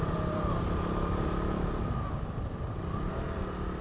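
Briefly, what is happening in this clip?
Motorcycle engine running under way, with a dense rumble of wind and road noise.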